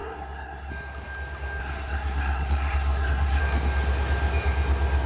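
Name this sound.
freight train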